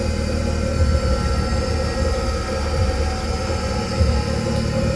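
Hitachi Koki GBK2 bench grinder coasting after being switched off: the motor and its two grinding wheels still spinning freely with a steady hum. Its precisely made shaft lets it run on for minutes without power.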